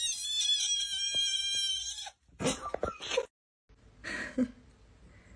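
Tabby kitten giving one long, loud, wavering high-pitched cry, followed by a few loud knocking and rustling noises about two and a half seconds in.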